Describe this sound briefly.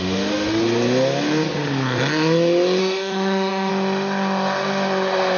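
Audi 80 B3 quattro with a Fox sport exhaust revving hard while drifting in circles on loose dirt.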